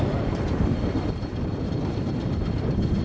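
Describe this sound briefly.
Tractor pulling a Schuitemaker self-loading forage wagon across a grass field: steady, loud engine and machinery noise.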